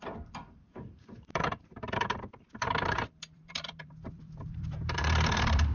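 Steel hand tools clinking and knocking as a socket and wrench are handled at a truck's front brake caliper. Near the end comes about a second of rapid clicking as a wrench runs a caliper bracket bolt in snug.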